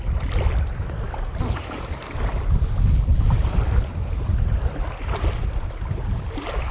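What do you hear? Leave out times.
Gusty wind buffeting the microphone, a low rumble rising and falling, with a few short high rasping bursts over it.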